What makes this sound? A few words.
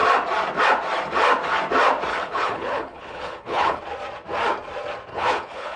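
hand saw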